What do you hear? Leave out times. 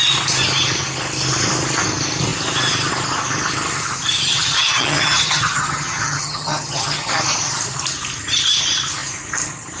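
Forest ambience.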